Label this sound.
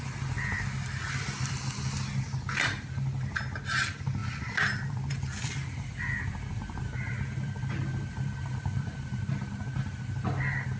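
frying pan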